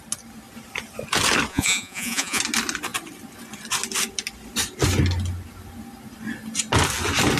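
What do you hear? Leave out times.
Close-miked eating of a fried chicken sandwich on a soft bread roll: crunchy bites and wet chewing come in bursts, with quieter gaps between.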